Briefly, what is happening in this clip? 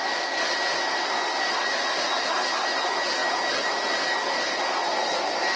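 Handheld hair dryer running on high over a wet dog's coat: a steady rush of blown air with a thin, high whine over it.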